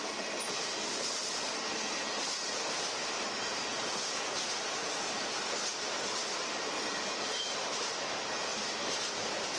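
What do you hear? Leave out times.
Freight train of autorack cars and boxcars rolling past close by: a steady, unbroken noise of steel wheels running on the rails.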